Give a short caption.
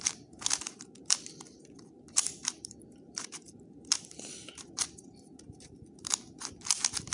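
Stickerless plastic puzzle cube being turned by hand during a solve: irregular clicks and clacks of its layers turning, coming in quick runs, over a faint steady background noise.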